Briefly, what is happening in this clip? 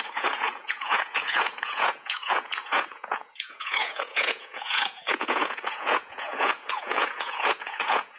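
Thin ice chips coated in milk and matcha powder being bitten and chewed.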